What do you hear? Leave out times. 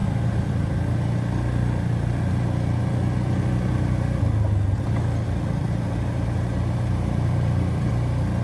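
ATV engine running steadily while the machine is ridden along a trail.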